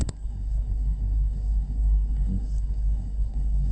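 Steady electrical mains hum with a ladder of overtones, and a mouse button clicked on the login OK button about a quarter second in: two sharp ticks in quick succession.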